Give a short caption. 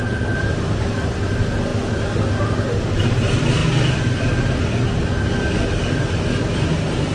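Bakery machinery running: a steady low mechanical hum and rumble.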